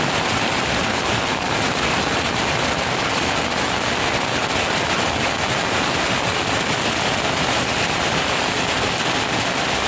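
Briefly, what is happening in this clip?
Steady rain falling on leaves, bamboo and muddy ground.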